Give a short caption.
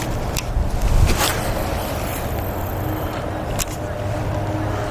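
Steady low rumble with a handful of sharp clicks and knocks scattered through it.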